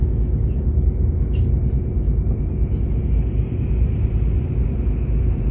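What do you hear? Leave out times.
Steady low rumble of a vehicle engine idling while stopped, with road traffic passing close by.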